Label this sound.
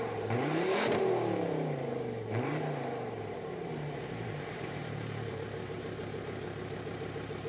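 car exhaust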